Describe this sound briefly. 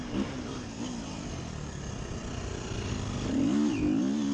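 Dirt bike engine under race load, revving up and dropping back again and again as the rider accelerates, shifts and backs off through the turns.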